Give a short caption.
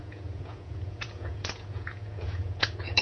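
Someone chewing mango slices: scattered short crunches and mouth clicks.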